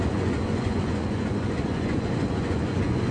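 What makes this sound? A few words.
diesel locomotive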